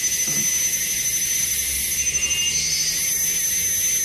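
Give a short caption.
Chorus of tropical forest insects.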